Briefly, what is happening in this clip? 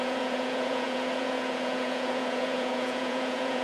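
Steady whir of a Hakko smoke absorber, a small soldering fume-extractor fan, running continuously with a low hum.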